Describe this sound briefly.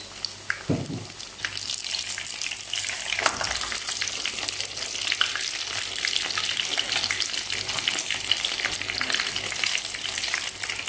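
Breaded noodle rings deep-frying in hot oil in a pan.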